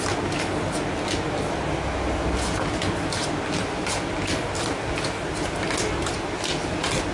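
Petit Lenormand cards being dealt face down one after another onto a table: faint, irregular light clicks and slaps as each card is laid down, about two or three a second.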